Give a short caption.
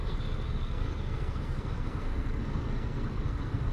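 Motorcycle under way in road traffic: engine running steadily under a dense rumble of road noise.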